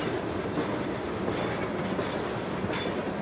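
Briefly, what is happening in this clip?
Freight train of tank cars rolling past close by, wheels clicking steadily over the rail joints.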